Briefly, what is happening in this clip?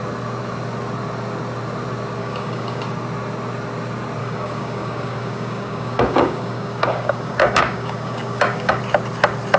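A mixing stick clacks and scrapes against a small glass dish as clay mask powder is stirred into apple cider vinegar.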